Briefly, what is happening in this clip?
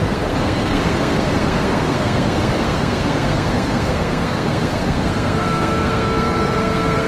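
Keikyu New 1000 series electric train creeping slowly toward the platform, a steady rushing rumble.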